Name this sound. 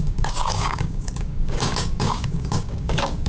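pouring water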